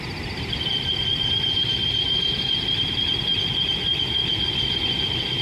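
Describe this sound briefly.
Outdoor bush ambience with a steady low rumble of background noise and a few short bird chirps.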